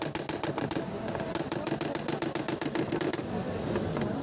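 Kitchen knife chopping onion on a plastic cutting board: quick, even strokes about six or seven a second, pausing a little over three seconds in and starting again near the end.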